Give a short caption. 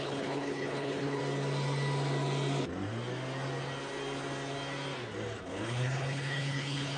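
Stihl hand-held leaf blower running at full throttle with a steady high pitch.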